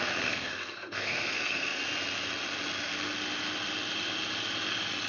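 Small electric food chopper running, its blade chopping peeled shallots and candlenuts in coconut oil into a paste. It drops off briefly about a second in, then spins back up and runs steadily with a whine until it cuts off.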